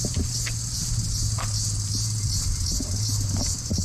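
Irregular footsteps on a dirt and gravel path, over a steady high-pitched hiss.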